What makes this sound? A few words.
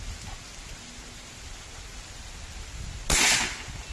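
air rifle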